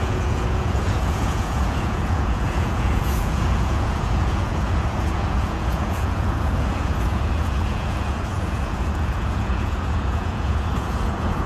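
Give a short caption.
Freight train cars rolling steadily across a bridge: a continuous low rumble.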